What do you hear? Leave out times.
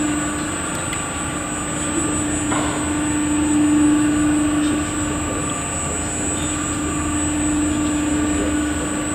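Steady mechanical drone from the drive machinery of a kinetic installation moving heavy stone facade fragments.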